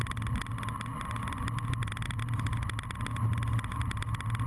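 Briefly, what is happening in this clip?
Wind rushing over a handlebar-mounted camera's microphone on a fast bicycle descent, mixed with tyre and road rumble through the mount; loud and steady.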